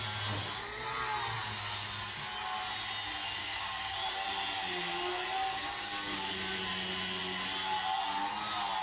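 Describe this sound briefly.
Electric angle grinder with a steel wire cup brush running continuously and scrubbing rust off a cast-iron cauldron lid. Its whine dips and rises in pitch as the brush is pressed and moved over the metal.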